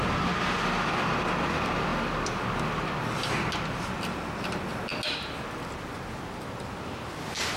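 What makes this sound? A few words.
ratchet wrench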